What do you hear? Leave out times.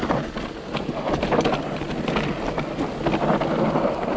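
Electric mountain bike riding over a leafy dirt forest trail: tyres rolling on dirt with frequent knocks and rattles from the bike over bumps, and wind rushing on the handlebar camera's microphone.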